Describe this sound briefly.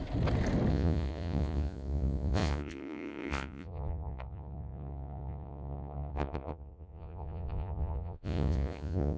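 Mountain bike riding on a dirt trail heard from a GoPro: wind rushing over the microphone and the tyres and bike rattling over the ground.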